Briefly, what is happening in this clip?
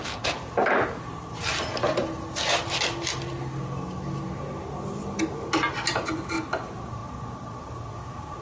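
Scattered metallic clinks and knocks of tools being handled on the circular saw's metal shoe.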